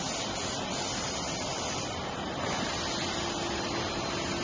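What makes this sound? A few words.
steam vacuum cleaner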